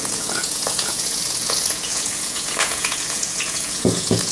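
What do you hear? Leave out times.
Dried anchovies sizzling in hot cooking oil in a wok, the sizzle starting abruptly as they hit the oil.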